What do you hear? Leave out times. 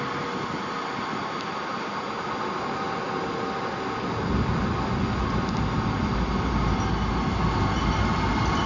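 Steady rushing hum of a Holle Bolle Gijs vacuum waste bin, air being drawn through its open mouth.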